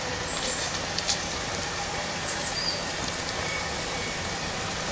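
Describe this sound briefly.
Wood campfire crackling.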